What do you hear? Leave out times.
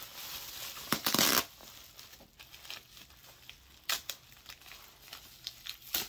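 Plastic bubble wrap crinkling and rustling as it is handled and unwrapped by hand.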